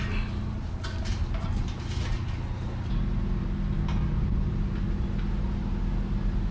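A few light metallic clicks and knocks from an LPG gas bottle's valve and fitting being handled and connected, over a steady low hum that grows stronger about three seconds in.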